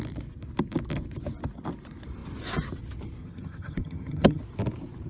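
Scattered small clicks, knocks and scrapes of a flathead screwdriver working a quarter-turn screw in a car's rear door pocket, with a louder click about four seconds in.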